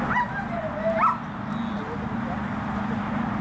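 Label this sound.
dog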